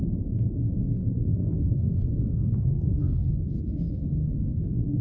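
Wind buffeting the microphone: a continuous low rumble that rises and falls, with a few faint light ticks above it.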